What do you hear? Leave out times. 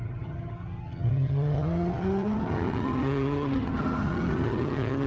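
Kawasaki Versys 1000's inline-four engine through an Akrapovic carbon slip-on silencer: idling with a string of sharp throttle blips at standstill.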